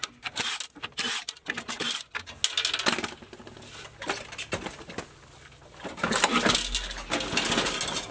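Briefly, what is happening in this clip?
Metal clanking and clinking as the double-wall copper coil heat exchangers and tank parts of an indirect water heater are handled.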